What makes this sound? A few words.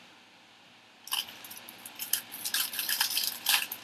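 plastic wrapper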